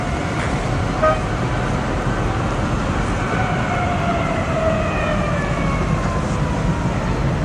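Outdoor city traffic noise, with a short tonal toot about a second in and a whine of several tones that falls slowly in pitch from about three to six seconds in.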